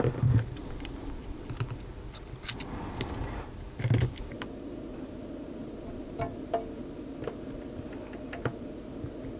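Light clicks and taps of tweezers and small metal parts being handled on an opened iPod Touch, with one louder knock about halfway through.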